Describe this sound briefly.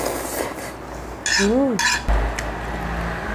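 Metal chopsticks clicking and scraping against bowls and plates while eating.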